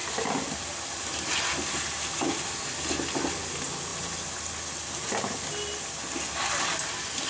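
Small boiled potatoes sizzling steadily in hot oil in a nonstick kadhai, fried golden brown. A slotted spatula knocks and scrapes in the pan a few times as they are scooped out.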